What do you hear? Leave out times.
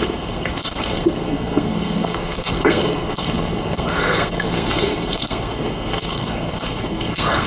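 Close-up chewing of a mouthful of rice and potato curry, heard as irregular wet smacks and small clicks, while fingers scoop and press the food on a steel plate.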